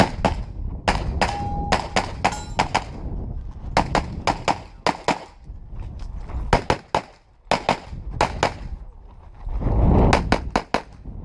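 Rapid strings of pistol shots from a Glock during a USPSA practical pistol stage: quick pairs and bursts of shots separated by short pauses as the shooter moves between shooting positions.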